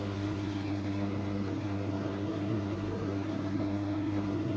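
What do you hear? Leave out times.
Asphalt paver's diesel engine running at a steady speed, a loud, even drone heard close up from on board the machine.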